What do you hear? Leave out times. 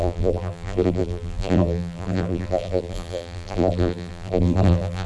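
Irregular thumps and rustles of a striped bass being unhooked by hand in a landing net on a boat deck.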